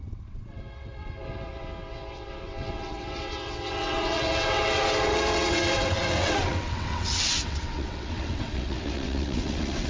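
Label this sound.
freight train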